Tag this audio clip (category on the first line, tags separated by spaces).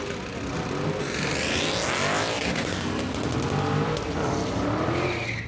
Soundscapes > Other
2025 Drag